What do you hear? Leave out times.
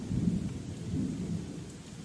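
Steady rain with thunder.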